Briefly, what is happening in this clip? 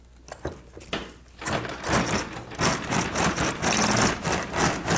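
Industrial sewing machine stitching a zipper strip onto boat canvas: a few light clicks.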